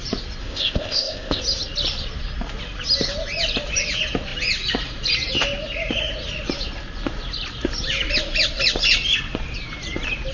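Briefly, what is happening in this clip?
Many small birds chirping and singing, quick overlapping chirps throughout.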